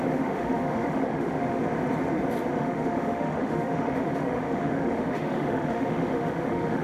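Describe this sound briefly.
Airbus A320 cabin noise: the steady drone of the jet engines and airflow heard inside the cabin, with a few steady humming tones under the rush.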